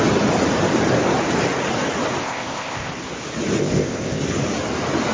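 Small Red Sea waves washing in over a pebble and coral-rock shore, easing off about two and a half seconds in and surging again about a second later.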